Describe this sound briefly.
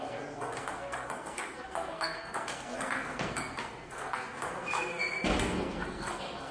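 Table tennis balls clicking off paddles and tables in rallies, the near table's hits mixed with the irregular pinging of balls from many other tables in a large hall. Voices chatter in the background.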